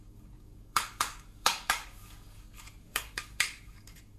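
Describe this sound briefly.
Hard plastic clicks and clacks from a toy shotgun being handled.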